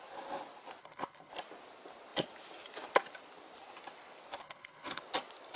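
Mora knife blade carving the handle of a spruce spoon blank: about a dozen short, sharp cuts and snaps of wood at an irregular pace, each one taking off a small shaving.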